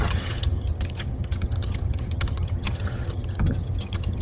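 Rapid small clicks and taps of hand tools and small kit hardware: a nut driver is picked up and a nut is started onto the servo saver of an RC truck's steering, with one slightly heavier knock near the end.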